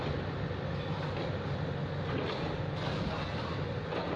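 Komatsu PC78UU hydraulic excavator's diesel engine running steadily while the machine demolishes a building, with a few faint knocks of breaking masonry and rubble.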